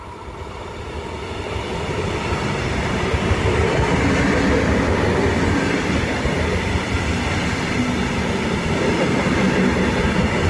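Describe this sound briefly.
Deutsche Bahn double-deck regional push-pull train, its electric locomotive at the rear, approaching and passing on the rails.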